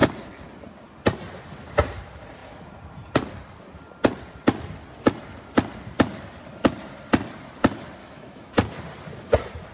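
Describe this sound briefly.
Aerial firework shells bursting in a display.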